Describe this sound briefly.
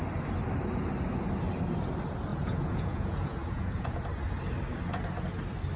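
Steady low engine rumble.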